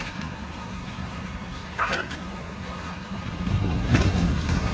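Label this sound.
construction machinery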